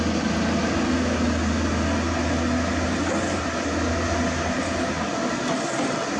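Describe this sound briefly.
CAT 320D hydraulic excavator's diesel engine running steadily under digging load, with its hydraulics working as the bucket cuts into an earth bank.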